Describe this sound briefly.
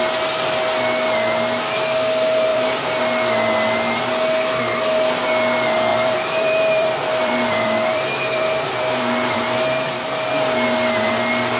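Shark Lift-Away upright vacuum cleaner running on shag carpet, with a steady motor whine and tones that waver up and down as it is pushed back and forth. Spells of brighter crackling hiss come and go as rice is sucked up.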